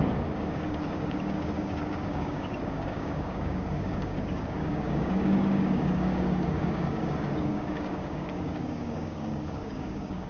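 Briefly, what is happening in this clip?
Interior sound of a Scania L94UB city bus on the move: its five-cylinder diesel engine and ZF automatic gearbox, the engine note rising and falling several times as the bus pulls ahead, changes gear and slows.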